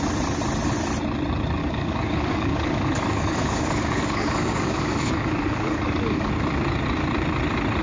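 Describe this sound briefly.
Mercedes-Benz Citaro city bus diesel engine idling, a steady low rumble.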